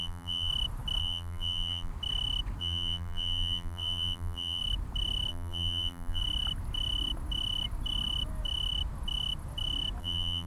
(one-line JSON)
{"title": "Tempelhofer Feld, Berlin, Deutschland - tree cricket", "date": "2019-08-05 20:10:00", "description": "approaching a single tree cricket in the grass until I could see it. Later the cricket moves away, and so did the recordist\n(Sony PCM D50, DPA4060)", "latitude": "52.48", "longitude": "13.40", "altitude": "47", "timezone": "Europe/Berlin"}